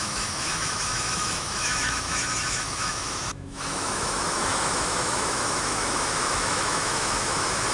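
Steady, loud airy hiss from dental chair equipment. It cuts out briefly about three and a half seconds in, then resumes.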